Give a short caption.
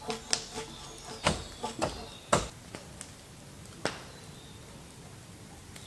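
Wood campfire crackling, with sharp irregular pops and snaps from the burning logs.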